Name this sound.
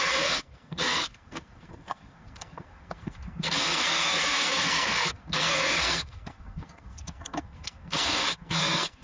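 power drill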